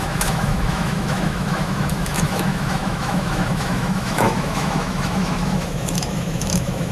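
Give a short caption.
Knife cutting raw salmon on a wooden board.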